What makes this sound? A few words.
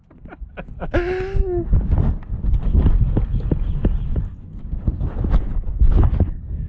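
camera handling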